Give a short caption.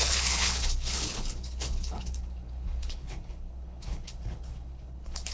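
Foil trading-card pack wrapper handled, crinkling and tearing open by hand, with cards and wrappers rustling.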